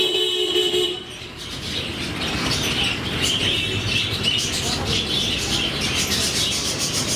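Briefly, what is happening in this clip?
A flock of budgerigars chattering and chirping continuously.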